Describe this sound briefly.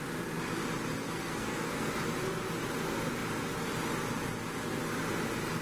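Steady hum of a stationary New York City Subway R68 car standing with its doors open, its on-board equipment running, with several steady low tones.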